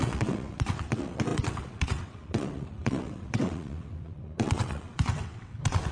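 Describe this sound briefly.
Fireworks.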